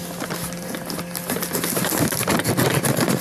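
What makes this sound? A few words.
plastic bag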